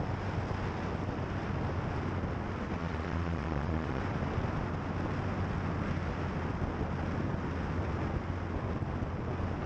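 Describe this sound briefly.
Yamaha MT-25's parallel-twin engine held flat out near its top speed of about 184 km/h, a steady drone under heavy, unbroken wind rush on the microphone.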